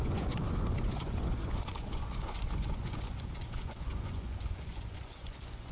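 Footsteps of several people in boots crunching quickly on a gravel road, with clicking gear, over wind rumble on the microphone; the steps grow fainter as the group moves away.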